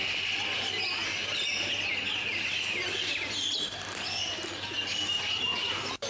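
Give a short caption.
Many birds chirping and twittering at once, a dense chorus of short high calls.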